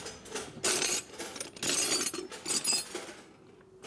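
Steel combination wrenches clinking and clattering against each other as they are sorted through to pick out one, several clatters over the first three seconds, then quieter.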